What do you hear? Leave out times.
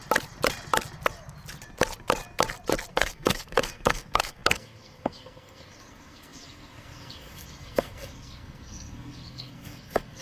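Repeated wooden food-preparation strikes, like a cleaver or pestle working on wood.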